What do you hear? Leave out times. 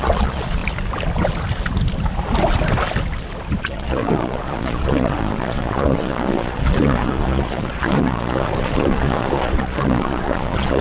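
Double-bladed kayak paddle dipping and splashing into calm water in repeated strokes, with water trickling off the blades. A steady rumble of wind on the microphone runs underneath.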